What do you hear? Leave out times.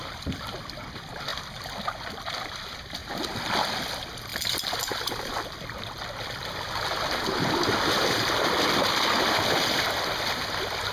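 Water splashing and sloshing as dogs wade and swim through the shallows after a kayak, coming and going in several louder spells.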